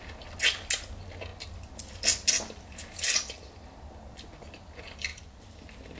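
A person eating seafood boil in sauce by hand at close range: chewing, with about five loud, sharp mouth smacks or crunches in the first few seconds, then quieter chewing.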